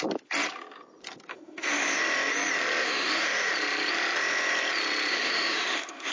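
Electric sewing machine running steadily for about four seconds as it stitches a seam, starting about two seconds in and stopping shortly before the end, with a few brief sounds before it starts.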